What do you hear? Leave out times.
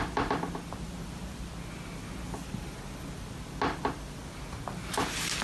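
Sharp clicks and taps from a can being handled and pressed on a canvas.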